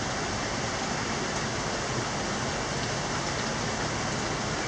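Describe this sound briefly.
Steady rush of a mountain river running over rocks: the headwaters of the Mogami River flowing beside an open-air rock hot-spring bath.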